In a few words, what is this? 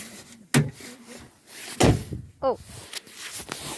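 car door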